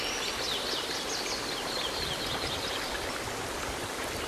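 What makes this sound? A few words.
birds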